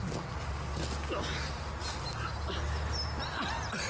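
Two people grunting and scuffling as they wrestle, short falling grunts about once a second, with sharper knocks and a louder thud near the end as they go down to the ground. Played through the speakers of a screening room, over a steady low hum.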